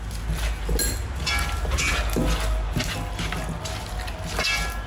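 Raw lamb chops handled in a stone-coated pan: a few light clicks and knocks of meat and bone against the pan as they are seasoned and rubbed by hand, the sharpest near the end, over a low steady hum.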